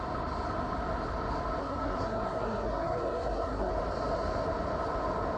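Steady low rumbling drone with a few faint held hums on top, a NASA Voyager space recording of Neptune converted into sound.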